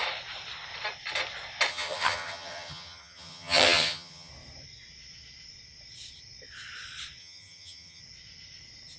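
Crickets chirping steadily in the background, with soft rustling movements as two people embrace, and one short loud rush of noise about three and a half seconds in.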